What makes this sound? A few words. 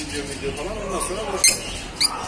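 lovebird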